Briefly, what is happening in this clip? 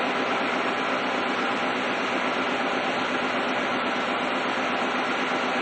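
Steady hum and hiss of a stationary Choshi Electric Railway 2000-series electric train's onboard equipment running at the platform.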